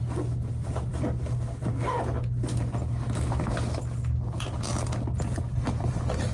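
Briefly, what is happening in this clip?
Scraping, rustling and scattered clicks of belongings being handled, over a steady low hum.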